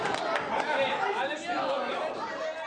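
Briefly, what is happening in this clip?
Several young male voices chattering over one another in a hard-walled room.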